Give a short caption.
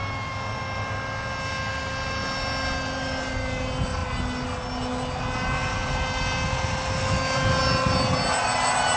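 Electric RC airplane in flight: an EMax CF2805 brushless outrunner motor spinning a GWS 5043 propeller, a steady whine of several tones together.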